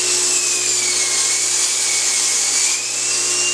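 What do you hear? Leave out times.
Table saw running a Micro-Kerf40 thin-kerf blade, a steady motor hum under a high whine.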